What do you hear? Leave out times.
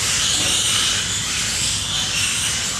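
Pig barn ambience: a dense, continuous chorus of high chirps and squeaks over a low steady hum.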